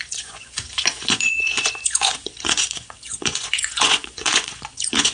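Close-miked chewing of a bite of black-cone ice cream topped with candy sprinkles: a run of sharp, irregular crunches, loudest about three and a half and four and a half seconds in.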